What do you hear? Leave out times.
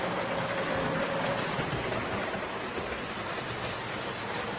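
Toy electric trains running on metal track, with a steady rattling run of wheels and motors as a red streamlined toy train passes close by.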